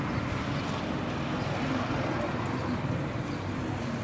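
Street traffic noise: a steady engine hum from vehicles on the road, with the continuous din of a busy street.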